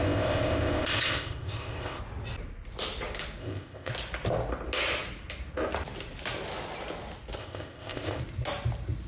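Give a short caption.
Electric rotary-vane vacuum pump running with a steady hum, drawing vacuum on a resin-infusion bag over a carbon fibre layup.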